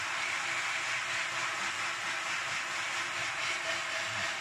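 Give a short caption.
Water from a handheld shower head spraying onto a silk-screen mesh, a steady hiss. It is the washout stage, rinsing the softened white-glue emulsion out of the stencil so the image opens up in the screen.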